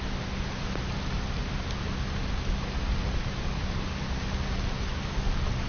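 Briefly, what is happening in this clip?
Steady rain falling and pattering on wet surfaces, with a low rumble underneath.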